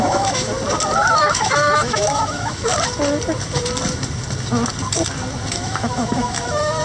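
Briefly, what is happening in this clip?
A flock of backyard chickens, mostly hens, clucking and calling over one another in many short overlapping calls, with a few sharp taps scattered through.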